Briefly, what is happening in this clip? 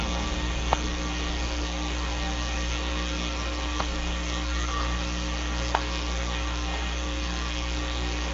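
Steady electrical mains hum made of several unchanging tones, with a few faint clicks scattered through it from the cords being handled and knotted on the board.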